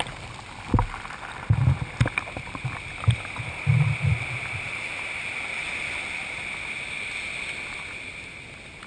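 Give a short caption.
Small waves washing up the sand and draining back, three slow swells of hiss.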